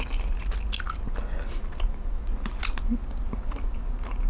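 A person chewing food, with intermittent wet mouth clicks and smacks.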